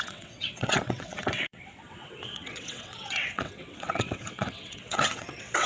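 A metal spoon stirring wet flour batter in a metal bowl, scraping and squelching, with a few sharp clinks of spoon against bowl.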